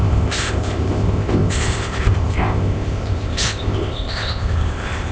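Felt-tip marker drawn along paper in short strokes, a faint scratching, over a steady low hum.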